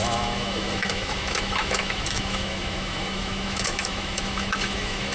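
Light clicks and taps of plastic toiletry bottles and a small plastic tub being handled and set down on a tabletop, a handful of scattered knocks, the sharpest about a second in and about four and a half seconds in, over a low steady hum.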